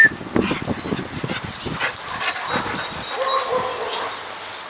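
A dog whining: a quick run of short high-pitched whimpers right at the start, and a fainter, lower drawn-out whine about three and a half seconds in, with soft irregular scuffing in between.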